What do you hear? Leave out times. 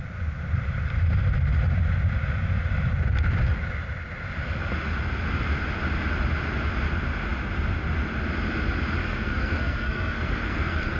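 Wind rushing over the microphone of a camera on a paraglider in flight.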